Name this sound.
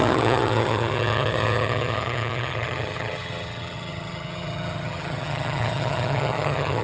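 paramotor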